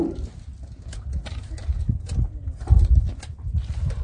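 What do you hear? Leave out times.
Shovel scraping and knocking through a heap of wet cement and gravel mix, repeatedly.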